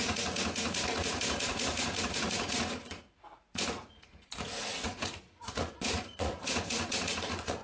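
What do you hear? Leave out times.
Continental 350 portable manual typewriter being typed on: quick runs of key strikes, typebars hitting the platen.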